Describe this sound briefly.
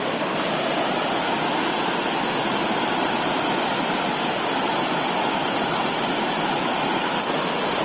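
Rocky forest stream flowing down small cascades over boulders: a steady babble of water.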